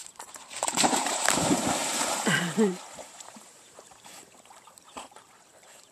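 Black Labrador retriever leaping into a pond: a loud splash about a second in that lasts about two seconds, then faint sloshing as it swims.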